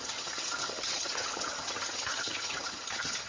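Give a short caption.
A ground-beef patty sizzling in a frying pan over an open fire.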